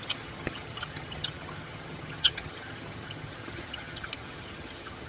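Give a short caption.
A person eating close to the microphone.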